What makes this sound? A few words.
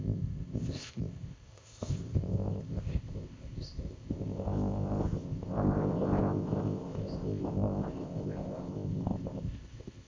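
wind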